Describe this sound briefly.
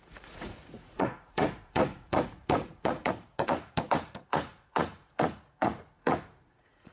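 Hammer nailing overlapping wooden cladding planks to a shed wall.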